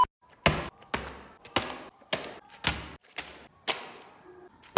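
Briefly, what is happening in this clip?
Dense background noise cuts off abruptly.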